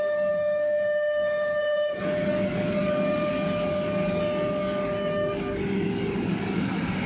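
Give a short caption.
CNC router spindle running at high speed and cutting a wood panel: a steady high-pitched whine over a rough cutting noise.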